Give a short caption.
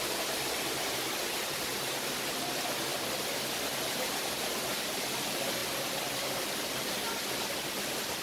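Steady rushing background noise of a public aquarium viewing hall, even and unbroken, with a faint low hum underneath.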